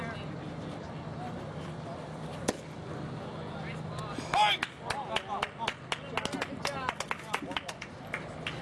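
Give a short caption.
Baseball game sound during an at-bat.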